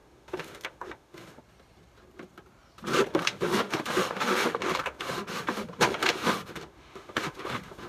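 Clicks, knocks and scraping of meat being handled on the metal cooking grate of an Oklahoma Joe's offset smoker, with a loud stretch of rustling and scraping in the middle.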